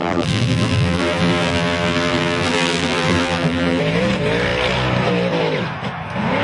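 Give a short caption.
Drag-racing car engines at full throttle. A car's engine runs on the strip.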